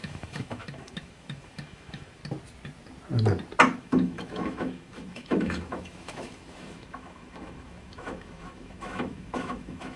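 Light, irregular clicks and taps of small metal and plastic parts being handled, a few louder ones midway: a new diverter valve cartridge being fitted by hand into the brass valve body of a Baxi Duo-tec combi boiler.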